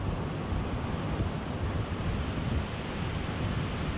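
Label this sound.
waterfall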